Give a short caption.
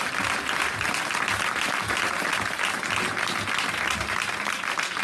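Audience applauding, a dense run of many hands clapping.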